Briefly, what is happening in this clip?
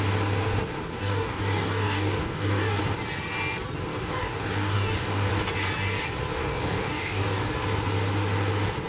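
Soosan STD14E top-hammer drill rig drilling rock, its hydraulic TD45 drifter hammering rapidly on the drill steel over the running engine.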